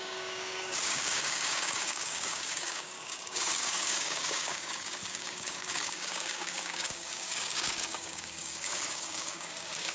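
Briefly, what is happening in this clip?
Hart vacuum running over carpet and sucking up a heap of beans, pennies and fluff, the hard bits clattering and clinking through the floorhead in repeated loud surges as it passes over the pile.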